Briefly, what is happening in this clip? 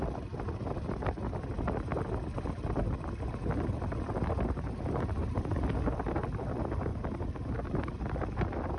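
Wind buffeting the microphone of a motorcycle on the move: a loud, steady rush that flutters unevenly throughout.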